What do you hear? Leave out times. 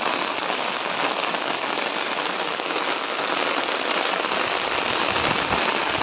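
Heavy rain, a dense patter of many small drops.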